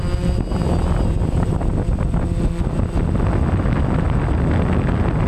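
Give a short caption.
DJI Phantom 1 quadcopter's motors and propellers running in flight, heard from the camera on the drone itself: a steady loud drone mixed with wind rushing over the microphone. The low hum shifts in pitch now and then as the motors change speed.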